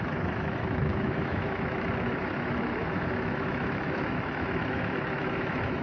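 Small diesel farm tractor's engine running steadily as the tractor drives forward in first gear, high range, with no load, heard close up from the driver's seat.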